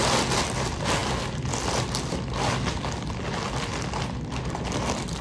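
Food packaging crinkling and rustling as it is handled, a steady run of small irregular crackles with no talk over it.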